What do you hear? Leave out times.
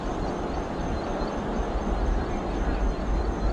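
Outdoor ambience at a weedy pond.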